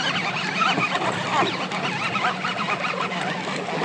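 Many birds calling at once, short wavering calls overlapping and thinning out toward the end, over a steady low hum.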